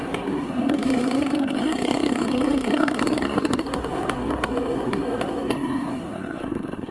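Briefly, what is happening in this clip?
Honda CR85 big-wheel's two-stroke 85cc engine being kick-started: two brief bursts.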